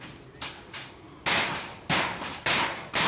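A series of sharp knocks, about two a second, starting a little before the midpoint: five strikes, each dying away quickly.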